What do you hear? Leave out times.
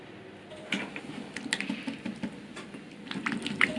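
Wire whisk beating egg yolks and sugar in a glass bowl: quick rattling clicks of the wires against the glass.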